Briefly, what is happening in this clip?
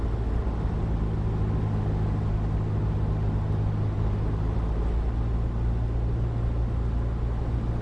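A Cessna 172SP's four-cylinder Lycoming engine droning steadily in the cabin on final approach, its pitch shifting down and up a few times as power is adjusted.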